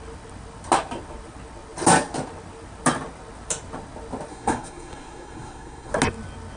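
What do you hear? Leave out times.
Handling noise from a sneaker being turned and bumped close to a webcam: about seven sharp, irregular knocks and clicks.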